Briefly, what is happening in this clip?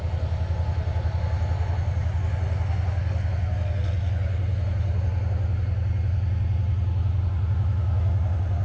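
Steady low rumble of CSX diesel locomotives idling in the yard.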